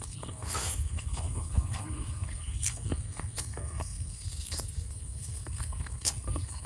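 Close-up chewing and eating sounds: irregular wet mouth clicks and smacks as rice and cooked meat are eaten with the fingers, over a steady low rumble.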